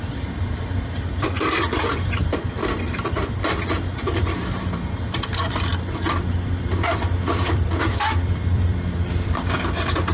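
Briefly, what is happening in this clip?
Irregular clicks, taps and rubbing from hands working on a car's plastic and vinyl door trim panel as it is lined up, over a steady low hum.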